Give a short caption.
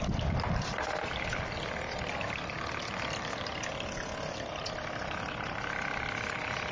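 Propeller of a small DC-motor foam boat churning water in a plastic basin: a steady splashing rush.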